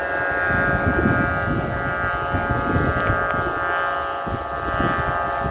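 Strong wind buffeting the microphone in uneven gusts, with a steady drone of several held high tones above it.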